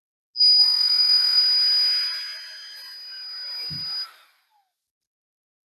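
Cordless drill running at speed as its bit bores a hole through a slice of pumpkin: a steady high whine that eases off about one and a half seconds in, builds again, then stops suddenly near the end. A light knock just before it stops.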